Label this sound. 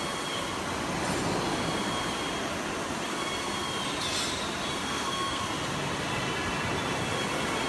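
press brake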